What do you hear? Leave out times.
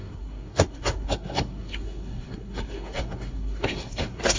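Black slime being squeezed and kneaded by hand, giving irregular sharp pops and clicks as air pockets in it burst.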